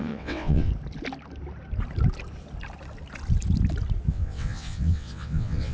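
Kayak paddle strokes in choppy water: irregular splashes and drips from the paddle blades, with gusts of wind buffeting the microphone.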